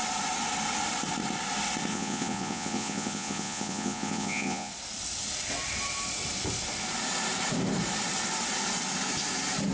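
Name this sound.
steam locomotive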